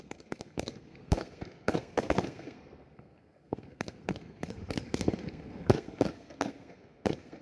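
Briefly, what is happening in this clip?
Lesli De Directeur compound firework, 100 shots of 20 mm calibre, firing in quick succession: a rapid, continuous string of launch thumps and bangs of bursting shells.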